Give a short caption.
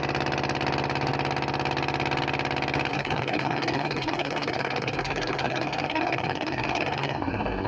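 Outboard motor of a small fishing boat running steadily at a constant speed.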